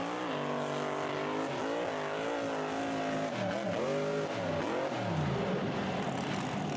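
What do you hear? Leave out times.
Mini mega truck's engine revving hard under full throttle, its pitch repeatedly climbing and dropping as it races across dirt with tires spinning and throwing dirt.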